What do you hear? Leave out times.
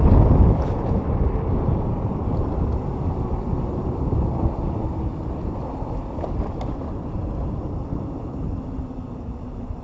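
Wind buffeting the microphone of a handlebar-mounted camera on a moving e-bike, heard as a loud, low rumble.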